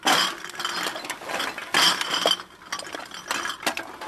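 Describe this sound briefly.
Empty glass bottles clinking and knocking against each other, heard from a distance, in irregular clusters of sharp clinks with brief gaps between.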